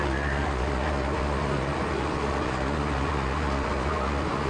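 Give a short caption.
Heavy vehicle diesel engine running steadily with an even low drone, with a few faint clicks over it.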